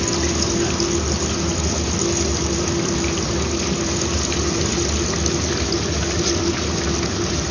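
Water churning and sloshing in a steel bucket as a flat iron bar stirs it hard while molten silver is poured in a thin stream, granulating the metal. Under it runs a steady, loud, low machine drone with a constant hum above it.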